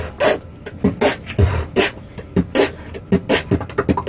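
Beginner beatboxing with one hand cupped over the mouth: a steady rhythm of mouth-made bass-drum thumps and crisp hissing drum hits, about three or four a second, quickening into a rapid run near the end.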